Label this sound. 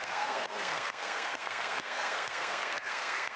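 audience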